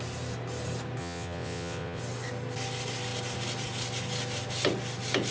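An aerosol can of brake parts cleaner hissing in several short spurts, then a wire brush scrubbing metal in quick repeated strokes from about two and a half seconds in.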